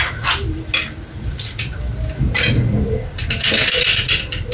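Metal serving utensils tapping and scraping against a cooking pan and a ceramic plate as a whole stewed fish is lifted across and set down: a few faint taps, then a quick run of clicks near the end.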